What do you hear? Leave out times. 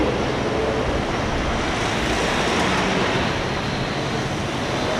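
Road traffic at a busy intersection.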